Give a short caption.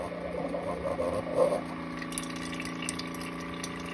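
Single-serve brewing machine running.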